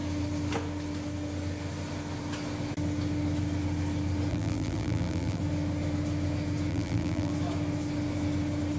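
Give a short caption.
Steady drone of a fishing trawler's engine and machinery heard below deck.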